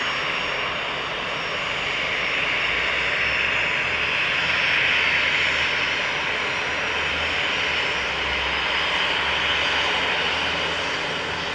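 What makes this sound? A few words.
jet engine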